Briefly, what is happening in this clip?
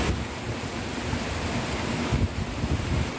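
Strong typhoon wind gusting through trees, with heavy rain. The gusts buffet the microphone with low rumbles.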